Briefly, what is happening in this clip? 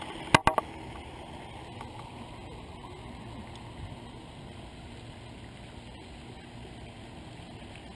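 Steady rushing hiss of a pond fountain's spray.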